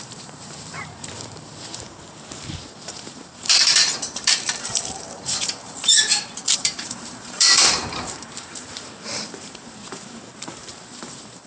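Chain-link fence gate rattling and clanking in several sharp metallic bursts as it is gripped and worked by hand, in the middle of the stretch, with fainter clicks and rustling before and after.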